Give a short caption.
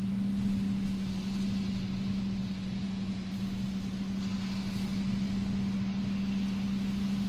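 Vehicle driving on beach sand, heard from inside the cab.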